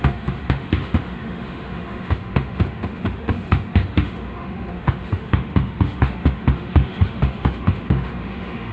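A long run of short, sharp taps, about two to three a second, coming in bursts with brief pauses.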